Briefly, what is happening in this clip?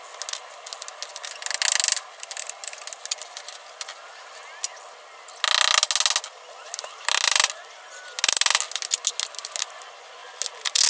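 Hammer blows and several short bursts from a Ryobi cordless impact driver, which is running the nuts down on concrete wedge anchors through a galvanized steel post base. Small metal clinks come in between.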